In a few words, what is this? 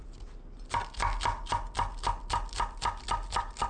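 knife chopping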